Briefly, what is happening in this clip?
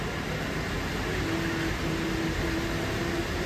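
Inside a 2006 New Flyer electric trolleybus under way: a traction-motor whine rises and falls with the bus's speed over a steady road rumble.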